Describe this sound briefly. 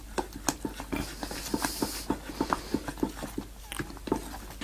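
Thick cheese and onion soup coming to the boil in a stainless steel saucepan while it is stirred.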